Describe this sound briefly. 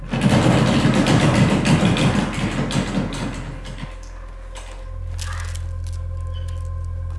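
Film soundtrack: a steady low ambient hum.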